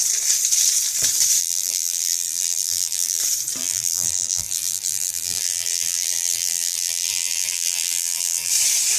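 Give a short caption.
Diced chicken and vegetables sizzling in oil in a nonstick frying pan, stirred with a wooden spatula that scrapes and taps against the pan now and then.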